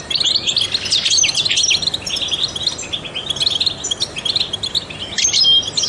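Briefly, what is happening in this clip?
European goldfinch singing: a continuous run of quick, twittering chirps and short trills with rapid up-and-down pitch slides.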